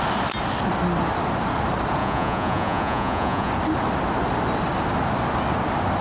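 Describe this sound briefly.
Insects singing in a steady, unbroken high-pitched drone.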